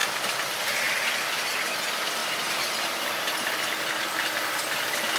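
Central–Mid-Levels escalator running: a steady mechanical whir and hiss from the moving steps and handrail, with a faint steady hum joining about three seconds in.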